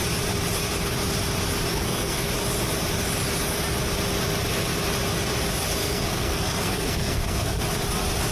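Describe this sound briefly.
Steady running noise of a parked airliner on the airport apron: an even rushing sound with a constant hum tone running through it.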